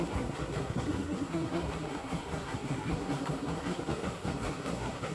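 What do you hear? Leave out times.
Steam hissing loudly from a standing steam locomotive, with regular puffs, cuts suddenly to the running noise of a passenger coach in a steam-hauled train: wheels rumbling and clattering on the track.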